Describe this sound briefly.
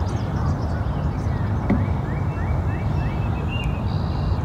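Several songbirds chirping, trilling and whistling on and off, over a faint steady low background noise.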